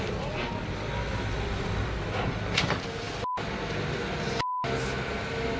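A cabin cruiser's hull gives one sharp knock against another boat a little under three seconds in, over the steady low rumble of boat engines and wind. Two short one-pitch beeps follow, each cutting out the rest of the sound, like censor bleeps.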